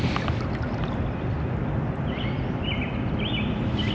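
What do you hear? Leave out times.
Kayak paddle strokes.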